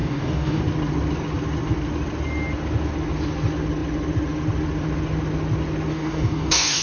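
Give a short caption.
A standing vehicle hums steadily on two low tones.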